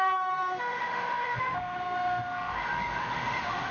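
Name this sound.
ambulance siren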